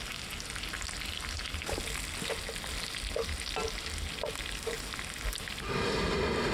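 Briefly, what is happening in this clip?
Sliced onions sizzling in coconut oil in a frying pan, with scattered crackling pops.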